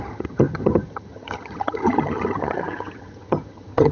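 Sharp knocks and clicks from a baitcasting rod and reel being handled aboard a kayak, coming in small clusters about half a second in and again near the end.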